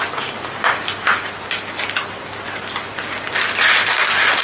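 Small cardboard package being handled and opened by hand: a few light taps and scrapes, then wrapping crinkling for about a second near the end as the contents come out.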